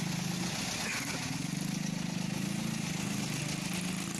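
Diesel engine of a heavily loaded palm-fruit truck running at low revs with a fast, even throb; it eases off briefly about a second in, then pulls strongly again.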